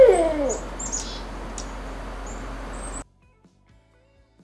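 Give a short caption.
Barred owl hooting in three bouts of rhythmic hoots, each ending in falling, drawn-out notes: the 'who cooks for you' call.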